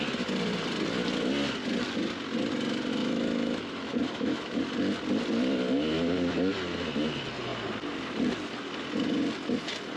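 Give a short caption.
Dirt bike engine running under load on a rocky trail, its revs rising and falling over and over as the throttle is opened and closed.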